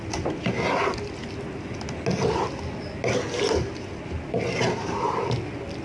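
Wooden spatula scraping and tapping against a nonstick wok while stirring and scooping a thick potato and bean curry, with several faint, sharp taps at irregular intervals.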